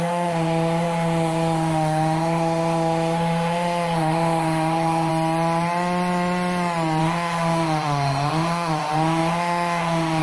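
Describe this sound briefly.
Chainsaw running at high revs while cutting into the base of a standing pine trunk, its pitch sagging and recovering again and again as the chain bites into the wood.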